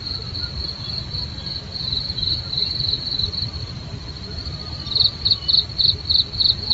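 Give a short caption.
An insect, such as a cricket, calling with a steady high-pitched trill.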